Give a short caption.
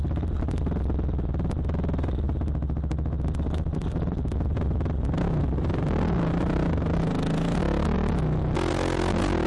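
KTM dirt bike engine running loud under load, revving up and down as the throttle opens and closes on a rough trail climb. Frequent clattering knocks from the bike and mount jolting over the rocky ground.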